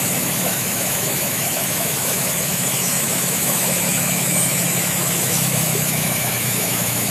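Steady outdoor background noise with no distinct events: an even hiss with a faint low hum and a thin, high, steady tone running through it.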